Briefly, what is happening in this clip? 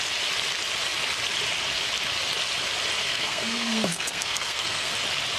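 Pork-stuffed bitter melon rings sizzling in hot oil in a pan, a steady frying hiss.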